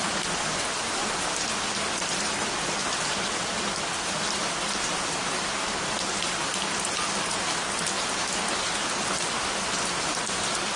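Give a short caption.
Steady rain falling, with sharp ticks of individual drops scattered throughout.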